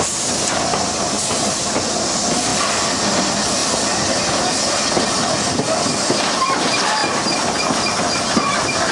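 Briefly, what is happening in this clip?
Baldwin steam locomotive heard from its cab while running: steam hiss and the clatter of wheels on rail.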